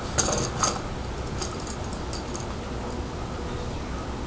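Plastic Transformers Deluxe Ratchet figure being handled and posed: a couple of sharp clicks about half a second and a second in, then a few fainter ticks of its joints and parts.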